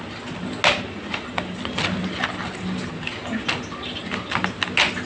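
Hard plastic parts of a toy car-carrier truck and its toy cars being handled: scattered small clicks and taps, with two sharper clacks about a second in and near the end, over a faint steady hum.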